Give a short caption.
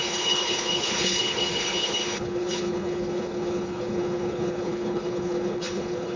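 Bandsaw running and ripping a thin wood strip.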